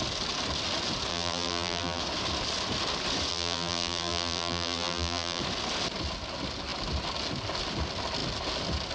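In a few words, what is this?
rain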